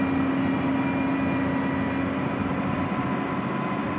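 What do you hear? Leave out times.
Diesel engines of heavy road-construction machinery running steadily.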